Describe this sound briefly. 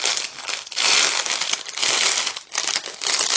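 Small plastic bag of diamond-painting drills crinkling and rustling unevenly as fingers work it open.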